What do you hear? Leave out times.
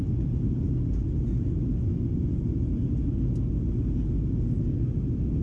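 Cabin noise inside a Boeing 737-800 in flight: a steady low rumble from the engines and the air rushing past the fuselage.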